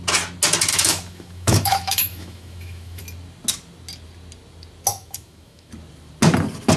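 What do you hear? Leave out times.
Light hammer taps on a seal installation tool, driving a valve stem seal down onto the valve guide of a Harley-Davidson Sportster Ironhead cylinder head.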